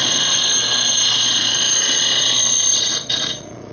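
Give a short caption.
Bench grinder with a 100-grit aluminium oxide wheel grinding the bevel of a short-handled adze: a steady high-pitched grinding hiss over the motor's whine.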